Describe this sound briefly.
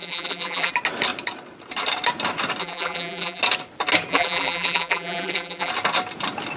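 Rapid, irregular light metallic ticks and clicks as a long screw is threaded into the clamp of a seat-post bike rack, coming in bursts with short pauses.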